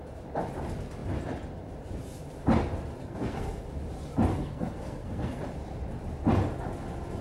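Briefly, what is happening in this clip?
Steady rumble inside a moving commuter train carriage.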